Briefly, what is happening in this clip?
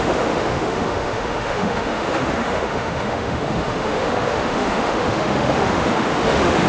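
Ocean waves washing ashore.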